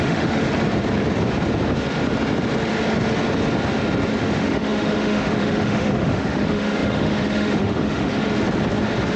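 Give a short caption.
A vehicle's engine running at a steady speed, with a steady hum under a constant rush of wind and road noise.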